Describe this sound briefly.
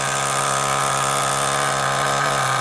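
Nitro RC car's small two-stroke glow engine running on its own with a high, steady buzzing whine.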